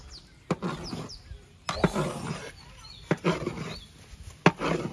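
A long paddle stirring and scraping thick khichuri in a large aluminium pot, one stroke every second or so. A few short bird chirps sound near the start.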